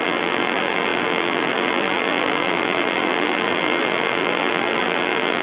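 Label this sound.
radio static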